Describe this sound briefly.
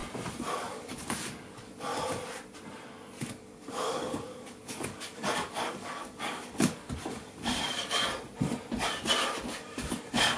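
A man breathing hard from exercise, with irregular rubbing and knocking from his body moving against the floor or mat.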